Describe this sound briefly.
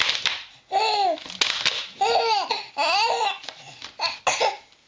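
A plastic Coke bottle squeezed again and again, crackling in short sharp strokes, and a baby giggling and squealing in reply.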